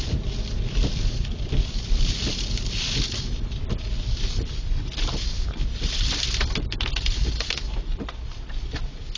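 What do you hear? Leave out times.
A car in motion: a steady low rumble of road and wind noise, with scattered light clicks.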